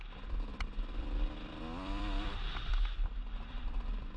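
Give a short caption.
Off-road dirt bike engine heard from on board, revving up and falling back again and again as the bike accelerates, shifts and brakes over a rough dirt track, with a heavy low rumble underneath.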